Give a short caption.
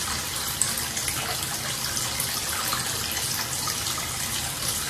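Tap running a steady stream of water into a white wash basin and swirling down the open drain: a faint, even splashing hiss with small scattered ticks.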